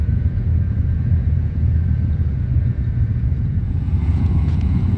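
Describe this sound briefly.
Engines of classic cars and an old pickup truck rumbling steadily as they cruise slowly past.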